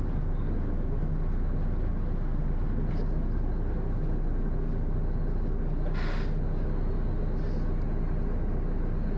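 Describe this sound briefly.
Volvo B7RLE bus's six-cylinder diesel engine running, heard from inside the saloon.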